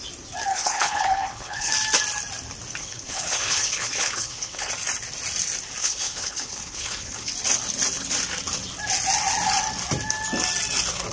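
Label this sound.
rooster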